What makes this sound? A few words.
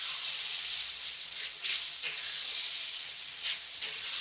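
frying food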